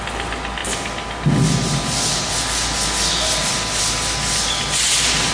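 Blackboard duster wiping chalk off a blackboard: a run of short back-and-forth rubbing strokes, the strongest near the end.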